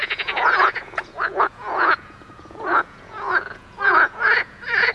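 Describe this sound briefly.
A chorus of water frogs (Pelophylax) croaking, one frog blowing out the paired vocal sacs at the sides of its head. The calls come one after another, each a run of fast pulses.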